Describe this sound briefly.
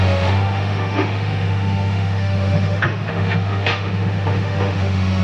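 Caterpillar tracked excavator's diesel engine running steadily under load as it digs and loads soil, with a higher whine coming and going as the arm works and a few sharp knocks.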